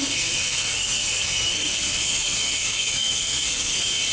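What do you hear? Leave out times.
A small battery-powered toy airplane's electric motor and propeller running steadily: a constant whir with a high whine.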